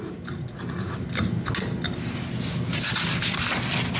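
Sheets of paper being handled and turned over, rustling with several sharp clicks and scrapes, over a steady low electrical hum.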